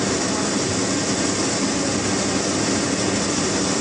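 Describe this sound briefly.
Industrial continuous belt fryer at work: a loud, steady hiss of frying oil over the even hum of the machine's running parts.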